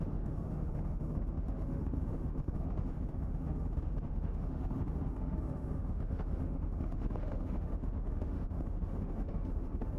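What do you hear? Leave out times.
Road and engine noise inside a moving vehicle at cruising speed: a steady low rumble with a faint even drone and no change in speed.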